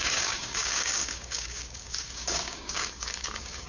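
Plastic packaging crinkling as a padded mailer is handled and a small plastic bag of switches is pulled out. It is busiest in the first second, then goes on as quieter, scattered crinkles.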